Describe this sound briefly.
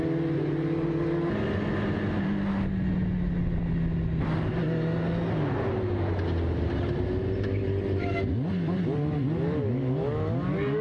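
Several motorcycle engines running hard on a night ride, revving up and down through the gears so their pitches rise, fall and cross each other, over steady road and wind noise.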